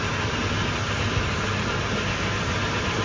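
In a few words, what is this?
steam locomotive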